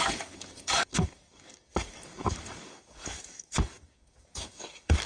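A steel spade scraping and cutting into crunchy snow around a tree stump, with boots crunching in the snow and several sharp knocks.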